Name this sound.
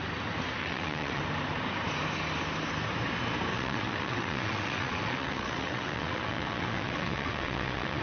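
traffic noise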